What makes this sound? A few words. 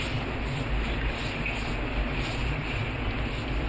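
footsteps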